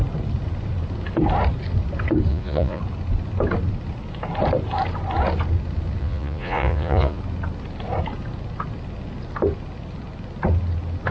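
Water lapping against a small fishing boat's hull, with irregular small knocks and splashes over a steady low hum.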